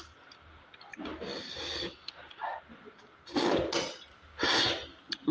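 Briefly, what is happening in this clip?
Close-up mouth sounds of eating fish and pasta by hand: chewing and lip-smacking with sharp wet clicks.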